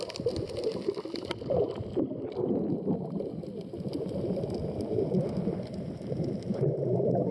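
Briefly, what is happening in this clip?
Underwater sound picked up by a submerged camera: a dull, muffled, uneven churn of moving water, with scattered faint clicks and crackles.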